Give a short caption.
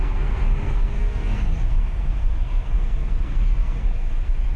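Car cabin noise at track speed: a heavy, steady low rumble of engine, tyres and wind, with the engine note faintly rising and falling now and then.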